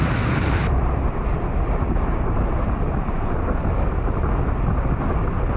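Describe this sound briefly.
Race car at speed on a circuit: a steady, loud mix of engine, wind and road noise picked up by a car-mounted camera.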